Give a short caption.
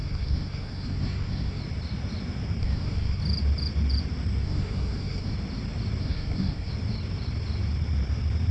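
Night insects.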